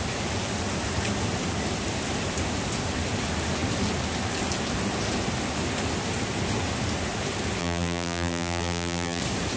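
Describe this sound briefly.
Heavy rain falling steadily onto trees and hard surfaces, an even, unbroken hiss of drops.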